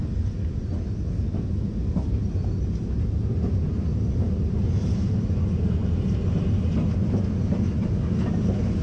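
Small 2 ft gauge steam locomotive and its coal wagon running along the line, heard from on board: a steady rumble of wheels on rail with now and then a faint click, growing slightly louder.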